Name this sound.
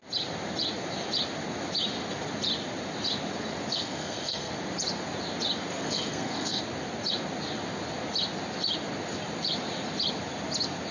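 bird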